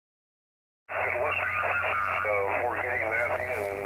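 Xiegu G90 HF transceiver's speaker playing a received lower-sideband voice station: a thin, narrow-band human voice over a steady low hum. It comes in suddenly about a second in, after silence.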